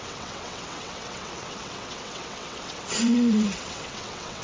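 A woman's short hum, slightly falling in pitch, with a breath at its start about three seconds in, over a steady hiss.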